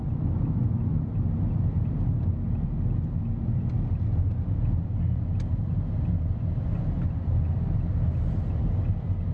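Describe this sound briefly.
Road noise inside a moving car's cabin at highway speed: a steady low rumble of tyres and engine.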